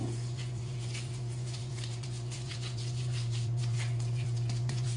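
Disposable plastic gloves crinkling and rustling as hands round a ball of soft pizza dough, faint and irregular. A steady low electrical hum runs underneath.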